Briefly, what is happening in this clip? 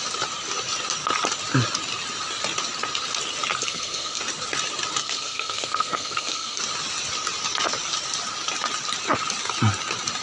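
Hands picking wild mushrooms from soil: scattered small snaps and clicks of stems breaking and caps being handled, with a few soft thuds and scrapes of earth. A faint steady high tone runs in the background.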